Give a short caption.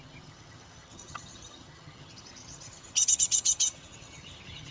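Great tit fledgling begging calls.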